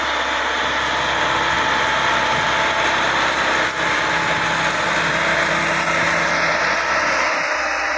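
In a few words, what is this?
tractor engine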